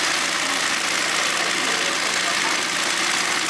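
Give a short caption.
Industrial zigzag sewing machine running fast and steadily as it stitches yokofuri (side-swing) embroidery, filling in a design.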